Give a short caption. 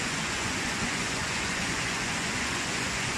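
A small waterfall and its stream cascading over rocks: a steady rush of water.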